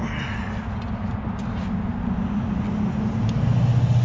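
A motor vehicle engine running with a steady low hum, getting louder about three and a half seconds in.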